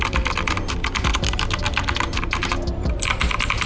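Fast typing on a compact 61-key backlit keyboard: a rapid run of key clicks, several a second, coming thickest in a flurry near the end.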